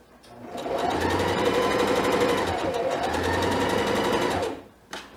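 Bernette 05 Academy electric sewing machine stitching a seam through layered cotton quilt squares at a steady speed. It starts about half a second in, runs evenly for about four seconds, then stops.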